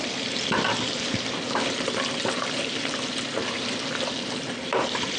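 Sea scallops sizzling steadily in foaming, browning butter in a frying pan, while a wooden spoon stirs risotto in a stainless steel pot. A few sharp knocks come about a second in and again near the end.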